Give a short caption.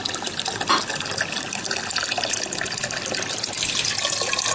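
Water from a hose pouring steadily in a thin stream into a partly filled aluminium pot, splashing on the water surface.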